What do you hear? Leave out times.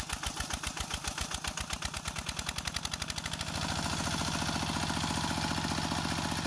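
Bulldozer's diesel engine running with a rapid, even chugging beat. Its sound and loudness shift several times between a steadier drone and harder pulsing.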